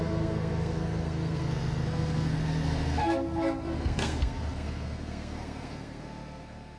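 Air horn sounding a long, steady blast over a low engine rumble, broken about three seconds in by a few short toots, then fading away.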